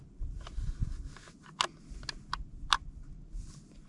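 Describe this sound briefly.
Sharp clicks and taps from a scoped hunting rifle being handled, about half a dozen spread out.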